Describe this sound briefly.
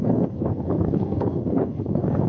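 Strong wind buffeting the microphone: a loud, rough, unsteady rushing noise.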